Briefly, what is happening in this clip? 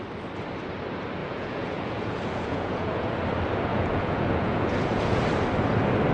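Airbus A350-900 jet engines running as it lands and rolls out on the runway.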